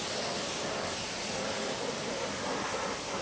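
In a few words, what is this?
pressure washer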